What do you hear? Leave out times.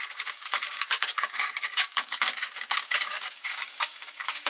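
Dense, irregular clicking and clattering of hard plastic and metal hand tools being handled and set down on a workbench.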